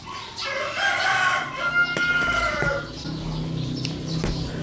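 A rooster crowing once, one long call of about two and a half seconds that falls away at the end, followed by a single sharp click.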